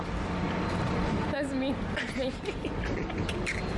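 Steady low rumble of a subway train running, heard from inside the car, with indistinct voices talking over it.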